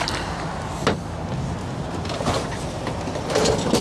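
Steady outdoor noise with a single sharp click about a second in, and a brief faint voice near the end.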